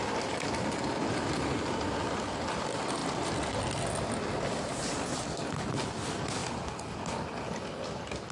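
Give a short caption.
Model railway Pullman coaches running along the track.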